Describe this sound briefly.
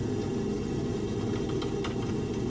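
Steady low background hum and hiss of room tone.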